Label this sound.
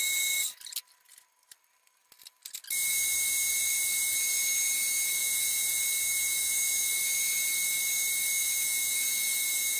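metal lathe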